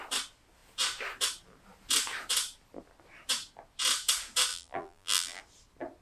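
Hands slapping and patting on a body in a percussive massage: short, sharp slaps, about two or three a second and unevenly spaced.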